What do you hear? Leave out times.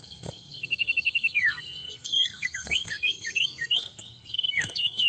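An iora (sirtu, cipoh) singing.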